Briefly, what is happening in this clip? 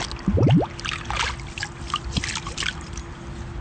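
An old glass bottle being swished and rinsed by hand in shallow river water: irregular splashing and sloshing.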